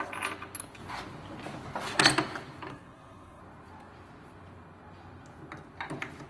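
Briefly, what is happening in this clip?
Small metal parts of a wet stone polisher's gear head and hand tools clinking and rattling as they are handled.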